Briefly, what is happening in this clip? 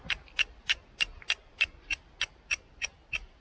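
Flint and steel.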